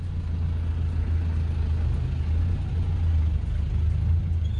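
Jeepney's engine running with a steady low drone, heard from inside the open-backed passenger cabin together with road and wind noise.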